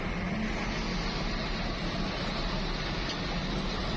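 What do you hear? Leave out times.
Heavy diesel engine of a dump truck running steadily, a continuous low drone with no breaks.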